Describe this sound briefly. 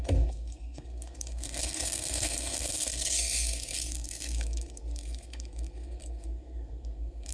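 Plastic wrap crinkling and tearing in stretches as a new keyboard and mouse are unwrapped.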